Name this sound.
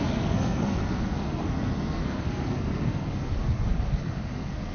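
ocean waves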